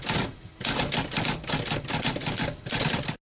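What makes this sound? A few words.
typewriter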